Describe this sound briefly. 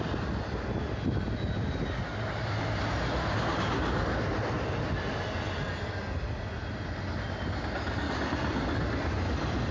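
Double-stack intermodal well cars rolling past close by: a steady rumble of steel wheels on rail with clacking over the rail joints, swelling and easing slowly as the cars go by.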